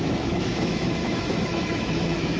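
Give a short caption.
Heritage passenger carriages of a train hauled by steam locomotive 5917 rolling past, their wheels clattering steadily over the rail joints.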